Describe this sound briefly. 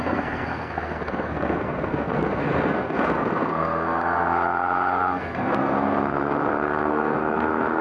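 A vehicle engine running.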